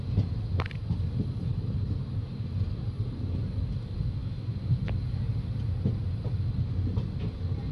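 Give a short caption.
Passenger train coaches running on the track, heard at an open coach doorway.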